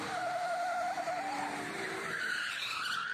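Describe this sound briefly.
A car drifting.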